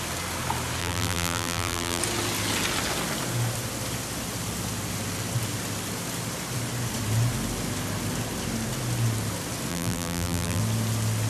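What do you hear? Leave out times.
Heavy thunderstorm rain pouring steadily onto pavement.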